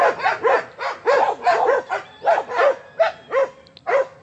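A group of Aspin dogs barking in a quick run of short barks, about three a second, which stop shortly before the end.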